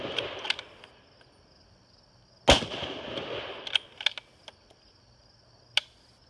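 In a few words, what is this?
rifle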